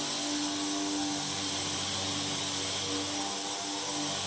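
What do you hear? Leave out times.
Ginhong ZX-7.5 high shear inline mixer running: a steady machine hum and hiss from its electric motor and rotor-stator head, with a tone that swells and fades a little.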